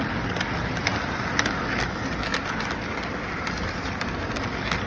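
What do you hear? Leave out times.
Model electric train running on its track: a steady rumble from the motor and wheels, with frequent light clicks.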